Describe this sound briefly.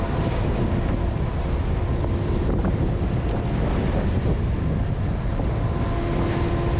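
John Deere 7720 Titan II combine's turbocharged six-cylinder diesel and threshing works running steadily while harvesting corn, a dense rushing roar mixed with wind on the microphone.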